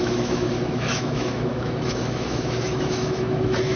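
Dry sugar and cornstarch being stirred in a stainless steel bowl, a faint, repeated scraping swish of the utensil through the dry mix. A faint steady hum runs underneath.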